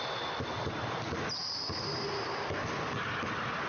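Basketballs bouncing on a hardwood gym floor, with high sneaker squeaks at the start and again about one and a half seconds in.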